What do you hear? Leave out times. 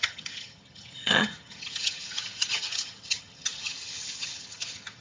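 Small plastic bag of diamond-painting drills being handled.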